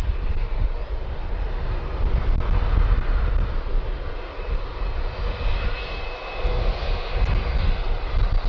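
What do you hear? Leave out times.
Airbus A320 jet engines running at taxi power with a steady whine as the airliner taxis and turns on the runway. Heavy, gusting wind rumbles on the microphone over it.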